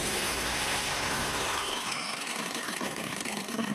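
Biscuit joiner's motor running while cutting a biscuit slot in a plywood joist with its small circular saw blade. Its whine slides down in pitch, and there is a click about three seconds in.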